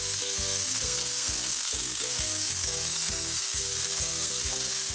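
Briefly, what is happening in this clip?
Chopped onions, bell peppers, jalapeños and green onions sizzling in oil in a nonstick frying pan as they are stirred with a wooden spatula, a steady hiss of vegetables sautéing toward a light golden.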